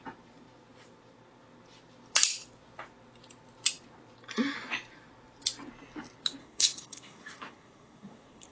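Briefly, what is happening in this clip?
3D-printed plastic support material being snapped and pried off a small printed figure with pliers and a blade tool.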